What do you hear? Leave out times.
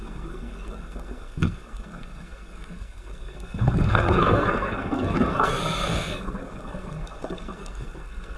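Scuba diver breathing through a regulator underwater.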